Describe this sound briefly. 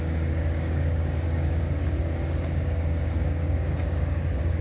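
Engine of a heavily loaded truck running, heard from inside the cab.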